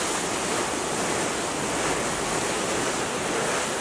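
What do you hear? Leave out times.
Steady, even rush of water in a large irrigation canal, with wind on the microphone.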